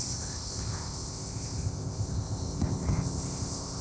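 Steady high-pitched insect chorus over a low rumble, with two faint knocks about three seconds in.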